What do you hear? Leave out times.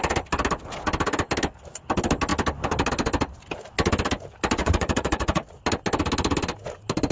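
Hammer blows on the old rear wheel hub bearing assembly of a 2014 Nissan Murano, knocking the seized bearing loose. The metal-on-metal strikes come in quick bursts of many rapid blows, with short pauses between them.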